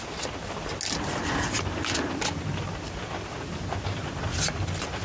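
Tarot cards being handled and laid onto a tabletop: a few faint, short, crisp clicks, about a second in, about two seconds in, and a few close together near the end.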